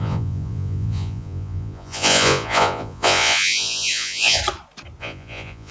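Cardboard packaging handled and an Apple silicone phone case slid out of its paperboard sleeve: a loud rustle and a sharp click about two seconds in, then a steady scraping slide lasting about a second and a half, followed by light taps.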